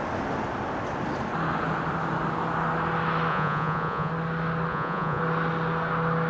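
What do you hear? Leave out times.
Road traffic passing.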